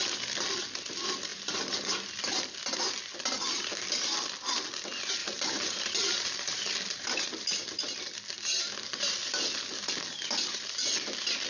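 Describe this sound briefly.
Beaten eggs sizzling in oil in a wok as they are scrambled, with a metal utensil repeatedly scraping and clicking against the pan.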